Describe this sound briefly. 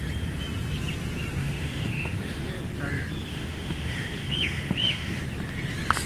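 Open-air ambience: scattered bird chirps and calls over a low wind rumble.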